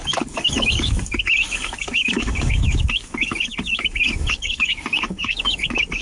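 A brood of young chicks peeping without pause, many short high peeps overlapping each second, with scattered clicks and rustling in the straw bedding.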